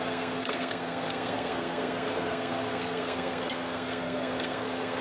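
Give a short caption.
Steady machine drone at one unchanging pitch, a motor or engine running in the background, with scattered light clicks of parts being handled.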